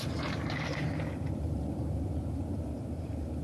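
Steady low hum of a car running, heard from inside the cabin, with two short rustling sounds about half a second and half a second in.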